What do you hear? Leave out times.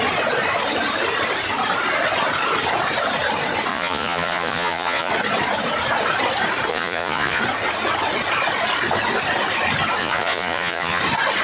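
Mountain stream rushing over rocks in a small cascade: a steady, even rush of water.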